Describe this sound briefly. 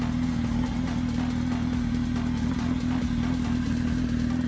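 A stretched-swingarm sportbike engine idling steadily at an even, unchanging pitch.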